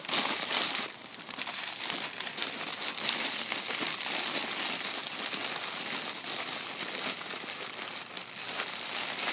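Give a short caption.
Clear plastic flower sleeves on bunches of hydrangeas crinkling as gloved hands push and arrange the sleeved stems in a cardboard box, an irregular rustle with sharper loud crackles here and there.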